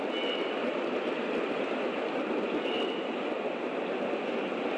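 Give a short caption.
A loud, steady rumbling noise with no break.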